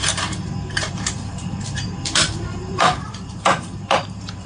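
Meat cleaver chopping through grilled chicken on a wooden cutting board: a few light knocks, then four sharp chops in the second half.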